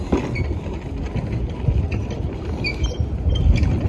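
Wind buffeting the microphone, a low uneven rumble, with a few short, faint high squeaks scattered through it.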